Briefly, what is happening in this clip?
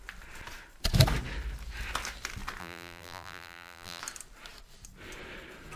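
Footsteps scuffing over a gritty concrete floor.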